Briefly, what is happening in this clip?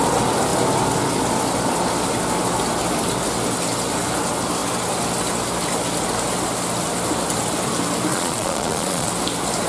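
Steady rush of water circulating through a fish tank's plumbing, with a low pump hum underneath.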